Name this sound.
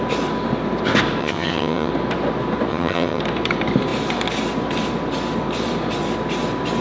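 spray can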